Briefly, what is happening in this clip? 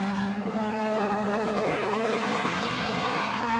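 Historic racing cars accelerating away one after another, several engines running at once, their pitch climbing and dropping back at gear changes.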